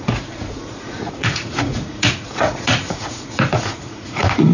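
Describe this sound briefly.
Metal wire potato masher mashing boiled potatoes in a ceramic pot: irregular knocks and clinks of the masher against the pot.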